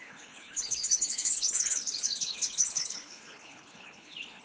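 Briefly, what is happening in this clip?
Wetland birdsong.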